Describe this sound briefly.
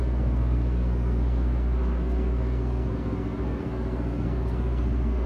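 Tour bus idling: a steady, low engine hum that holds level throughout.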